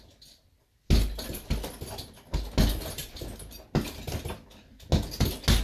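Bare-knuckle punches landing on a hanging heavy punching bag, a run of sharp hits starting about half a second in. Each hit is followed by the suspension chain jingling: the bag hangs loose at the top, so the chain jingles more than usual.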